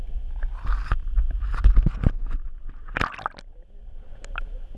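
Water sloshing and splashing around the stern of a moving outboard fishing boat, in irregular surges over a steady low rumble.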